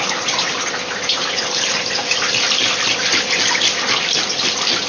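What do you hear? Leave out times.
A thin stream of tap water runs and splashes onto a horse mackerel and a wooden cutting board while a kitchen knife scrapes the last scales off the fish, with many small ticks in the splashing. A steady faint hum sits underneath.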